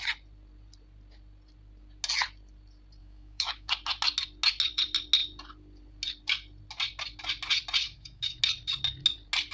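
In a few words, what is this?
spoon and mortar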